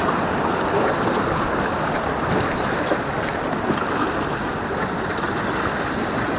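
Steady wash of the sea against shore rocks, with some wind noise on the microphone.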